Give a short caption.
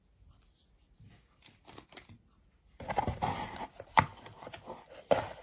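Hands handling paper and cardboard packaging: irregular rustling and crinkling with a few sharp knocks.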